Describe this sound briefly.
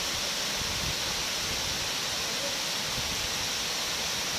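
Water pouring over a dam's overflow crest and cascading down its sloping masonry face: a steady, even rush.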